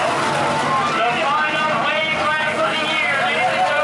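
Several race cars' engines running and revving, overlapping one another, mixed with the voices of spectators close by. The sound is steady, with no single crash standing out.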